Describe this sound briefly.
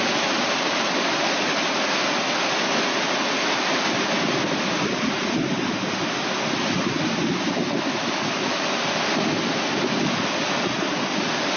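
Wide waterfall of several strands plunging over a rock ledge into a plunge pool.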